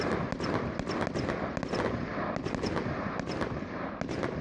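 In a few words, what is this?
fireworks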